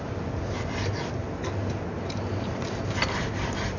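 Chef's knife slicing through a cooked tomahawk steak on an end-grain wooden cutting board: faint scrapes and a few light taps of the blade against the wood, over a low steady hum.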